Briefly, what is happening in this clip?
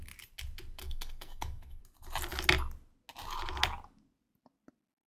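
Crispy baked baguette crunching in a run of short crackly bursts.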